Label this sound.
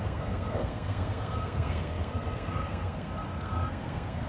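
reversing alarm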